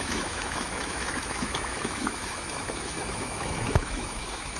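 Shoal of small tilapia splashing and churning at the pond surface as they feed, a steady fizzing patter of water, with one sharper knock about four seconds in.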